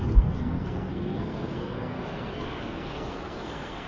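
Road traffic noise heard from a moving bicycle, a steady rush of passing cars that slowly fades, with a single low thump about half a second in.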